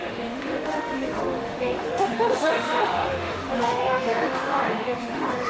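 Many people chatting at once in a large room, an indistinct hubbub of overlapping voices.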